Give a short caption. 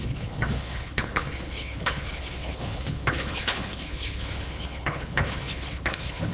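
Chalk writing on a blackboard.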